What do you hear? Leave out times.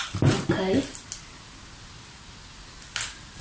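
Hands kneading a large, soft fluffy slime of glue, shaving foam and boric acid in a plastic bowl, giving a few short wet squelches.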